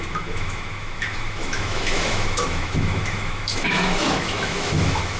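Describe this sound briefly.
Adjustable wrench clicking and clanking against the metal pipe fittings of a well pressure tank while working a pressure switch loose from its pipe, in irregular knocks and scrapes.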